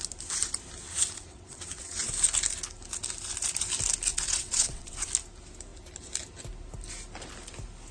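Foil wrappers of a stack of sealed Topps Chrome Update trading-card packs crinkling and rustling as the packs are shuffled by hand, in a quick run of small crackles.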